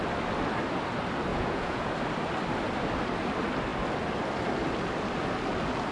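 Muddy floodwater rushing fast along a narrow street, with rain falling; a loud, steady rushing noise.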